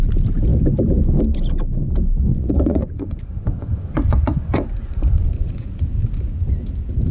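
Wind rumbling on the microphone, with several sharp splashes as a hooked redfish thrashes at the surface beside the kayak.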